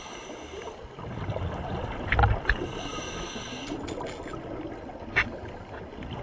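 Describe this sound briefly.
Underwater sound through a GoPro housing: a scuba diver breathing through a regulator.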